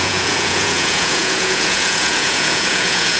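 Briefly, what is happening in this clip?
Farm tractor engines running under load during silage work, with a continuous machinery din.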